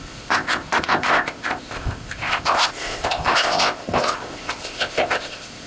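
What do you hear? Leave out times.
Tin snips cutting a sheet of metal flashing.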